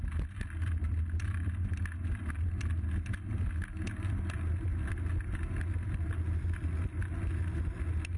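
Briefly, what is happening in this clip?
Steady, loud rumble of wind and road vibration picked up by a GoPro Hero 2 mounted on a moving bicycle's seat post, with frequent small knocks from bumps in the pavement.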